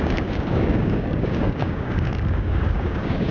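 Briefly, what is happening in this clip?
Wind buffeting a GoPro Hero 3 microphone at skiing speed, mixed with the rush and chatter of skis carving over hard-packed snow.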